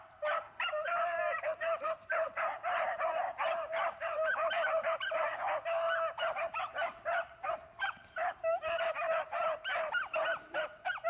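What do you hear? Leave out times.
A pack of beagles baying and barking without a break, many voices overlapping in quick cries: the hounds giving tongue as they run a rabbit.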